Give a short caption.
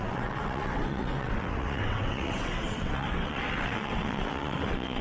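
Busy multi-lane road traffic heard from above: a steady rush of passing cars, buses and motorcycles.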